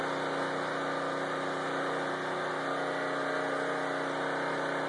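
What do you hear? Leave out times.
Predator 6 hp, 173 cc vertical-shaft engine of a homemade lawnmower-engine generator running steadily under load.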